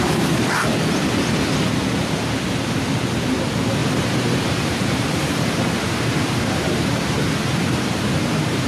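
Steady hiss of background noise, with one short sharp sound about half a second in.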